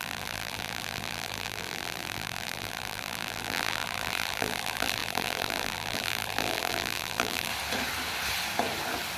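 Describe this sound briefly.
Onion-tomato masala with green peas sizzling as it fries in oil in a kadhai, with a slotted metal spatula stirring and scraping against the pan now and then. The masala is well fried, with the oil separating from it.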